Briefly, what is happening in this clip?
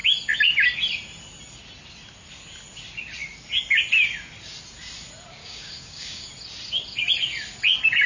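Red-whiskered bulbul singing.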